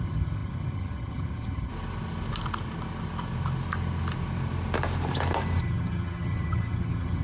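A few sharp small plastic clicks, the loudest just past halfway, as a 1S LiPo battery's connector is pushed into a port on a small multi-port LiPo charger, with low handling rumble from the hands holding the charger.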